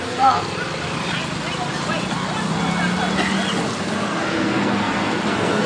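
Roadside traffic ambience: a steady engine hum from passing and idling vehicles, with people talking indistinctly in the background.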